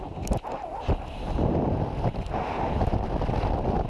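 Strong wind rushing and buffeting over the camera microphone during the freefall of a rope jump from a tall chimney. It is a loud, rough rush that hardly lets up.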